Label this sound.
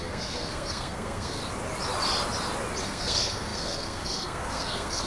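bird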